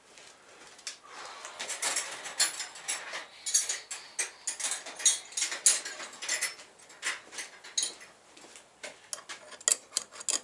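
Irregular clinks and clatter of metal hand tools being picked up and handled while searching for a wrench of the right size for the chain master-link press.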